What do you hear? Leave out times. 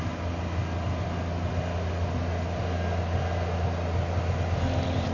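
Vehicle engine running steadily with a low, even drone.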